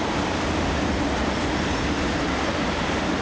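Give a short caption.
A freight train of covered sliding-wall wagons, hauled by an electric locomotive, rolling past.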